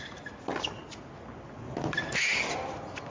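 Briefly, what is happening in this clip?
Tennis rally on a hard court: sharp racket-on-ball hits and short sneaker squeaks.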